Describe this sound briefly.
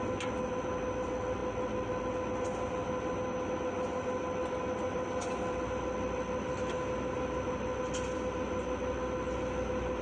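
CNC lathe turning a metal shaft: the spindle and chuck run steadily with a constant whine over machine noise, and a few sharp clicks come through.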